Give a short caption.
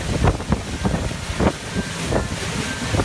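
Motorboat under way at speed: a steady engine hum under the rush of its wake water, with wind buffeting the microphone and many short sharp thumps.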